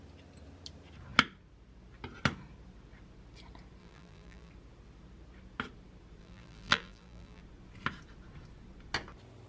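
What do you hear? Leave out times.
Kitchen food-prep sounds: a table knife scraping as it spreads yogurt on a bagel.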